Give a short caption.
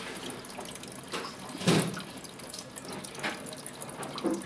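Scattered water drips from a washing machine's detergent-dispenser housing, with small plastic knocks as it is handled.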